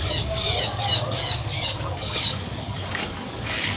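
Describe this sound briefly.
Animal calls.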